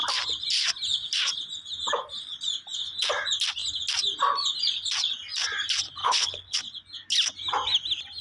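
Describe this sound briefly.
A brood of young chicks peeping continuously, many short high calls overlapping, several of them sliding down in pitch.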